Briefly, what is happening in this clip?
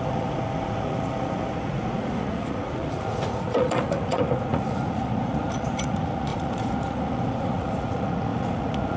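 A quick run of four or five sharp metal clanks from a trailer's rear-door locking bars and handle hardware, over a steady engine hum.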